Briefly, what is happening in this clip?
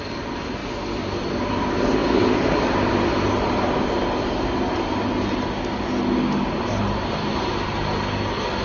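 Piston engines of an Avro Lancaster bomber, four Rolls-Royce Merlin V12s, and two single-engine fighters flying past in formation, droning steadily.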